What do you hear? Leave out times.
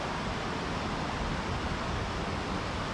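Waterfall and a rocky mountain river rushing, a steady dense wash of water noise.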